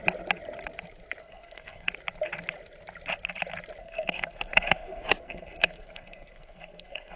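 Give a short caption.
Underwater sound picked up by a snorkeler's camera in its waterproof housing: muffled water movement with many short, sharp clicks and crackles scattered irregularly.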